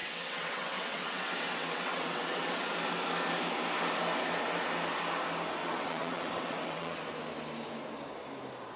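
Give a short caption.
A Class 43 HST diesel power car running away into the distance.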